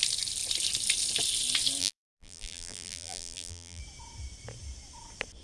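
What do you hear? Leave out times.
Running water pouring and splashing over a puppy held under a stream for a bath.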